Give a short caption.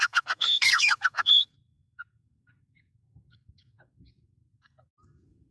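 Grey francolin calling: three long bouts of rapid, sharp, high repeated notes, the first short.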